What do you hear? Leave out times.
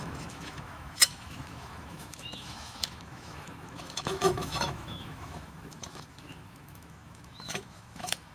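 Metal parts of an aluminium slingshot being handled during assembly: light clicks, knocks and clinks of aluminium rods and fittings against each other and the padded table, irregularly spaced.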